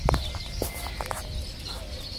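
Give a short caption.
Outdoor ambience: faint bird chirps over a steady low rumble of wind on the microphone.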